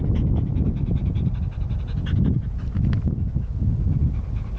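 A dog panting.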